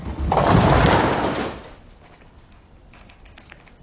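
A bowling ball rolling down the lane and striking the pins about half a second in, the pins crashing and clattering loudly for about a second before dying away.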